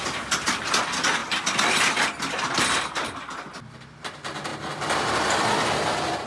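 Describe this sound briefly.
Pickup tow truck's engine running, its low hum rising and falling in steps, with recurring bursts of noise and scattered sharp clicks and knocks.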